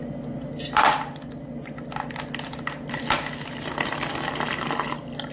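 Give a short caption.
Meltwater poured from a vacuum-insulated thermal mug into a plastic container.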